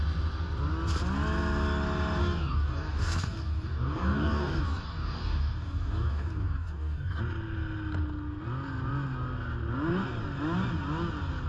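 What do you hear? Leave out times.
Yamaha snowmobile engine running under a steady low rumble, its pitch climbing and falling as the throttle is opened and eased off.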